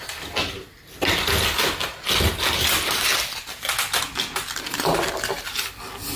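Rustling and crinkling of small bags and packaging being handled and searched through on a tabletop, with light clicks and taps, starting about a second in.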